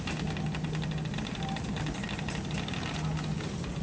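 Metal shopping cart rolling over a tiled store floor, its wheels and wire basket rattling in a steady fast clatter over a steady low hum.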